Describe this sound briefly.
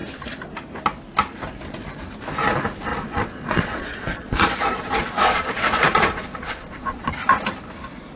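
Handling noise from a front-panel USB cable and connector being worked onto a motherboard header inside a PC case: scattered small clicks, taps and rubbing of cable and plastic.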